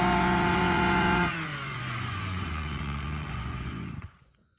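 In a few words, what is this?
brush cutter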